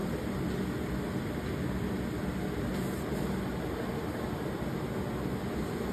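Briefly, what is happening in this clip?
Steady low rumble of the kitchen machinery around a round Mongolian barbecue griddle.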